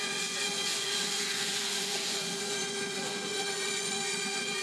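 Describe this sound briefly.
CNC wood router milling a carved relief in wood: the spindle runs with a steady high whine while the fine engraving bit cuts, with a continuous hiss of cutting.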